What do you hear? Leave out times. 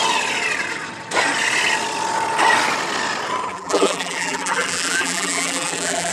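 Traxxas X-Maxx RC monster truck's brushless electric motor whining, rising and falling in pitch as the truck is driven hard, with tyre noise. Several sharp knocks come as the chassis hits the ground.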